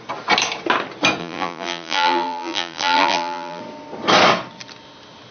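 Light clicks and metallic rattles of a small engine's carburettor throttle lever and linkage being worked by hand, with a thin squeak in the middle and a short rushing noise near the end.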